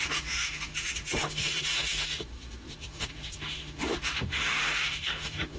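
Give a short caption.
A sheet of origami paper being folded by hand: faint, irregular rustling and crinkling as fingers slide along the folds and press the creases flat.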